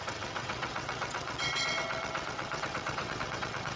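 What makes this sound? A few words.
tractor engine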